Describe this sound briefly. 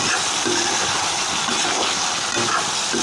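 Cut potatoes frying in hot oil and spiced onion-tomato masala in a kadai, sizzling steadily.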